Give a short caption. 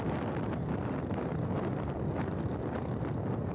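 Wind buffeting the microphone while riding in a moving vehicle, with the vehicle running steadily underneath.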